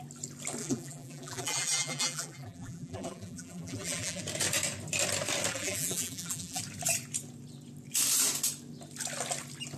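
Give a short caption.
Dishes being washed by hand in a sink. Ceramic bowls and plates clink against one another and against a metal tray, with intermittent splashes and runs of tap water.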